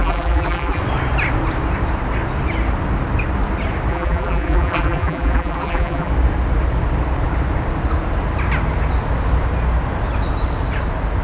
Piłsudskiego, Skwer za Planetarium - Stara Łyna
Recorded during audio art workshops "Ucho Miasto" ("Ear City"):